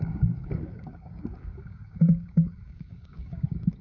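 Muffled sound of water moving around a camera held under the sea: an irregular low rumble and sloshing, with two louder dull thumps a little past halfway and a faint steady whine above.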